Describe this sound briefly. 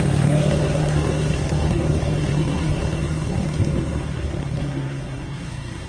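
Side-by-side utility vehicle's engine running at a steady pitch as it drives off, fading gradually.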